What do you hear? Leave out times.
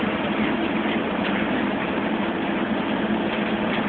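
Semi-truck's engine running steadily while its tipper trailer is raised to dump crushed stone.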